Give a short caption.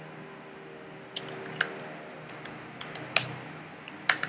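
Typing on a computer keyboard.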